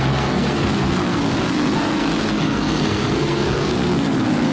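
Several racing karts' Briggs & Stratton Animal single-cylinder four-stroke engines buzzing past, loud, their pitch rising and falling as the karts go through the turn.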